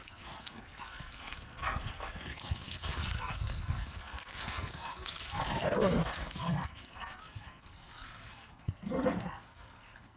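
Quick running footfalls and rustling through forest undergrowth, mixed with sounds from the chasing dogs. A louder dog vocalisation comes about five and a half seconds in and a shorter one a few seconds later.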